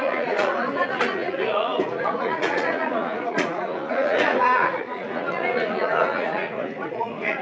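Many people talking at once in a room, with sharp knocks roughly once a second, mostly in the first half.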